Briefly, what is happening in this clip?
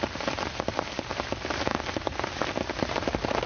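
Heavy rain falling steadily, a dense hiss of many drops striking close by.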